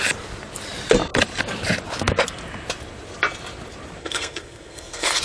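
Irregular clicks and light knocks of camp cooking gear being handled, the loudest about half a second in, with a short scraping rustle near the end.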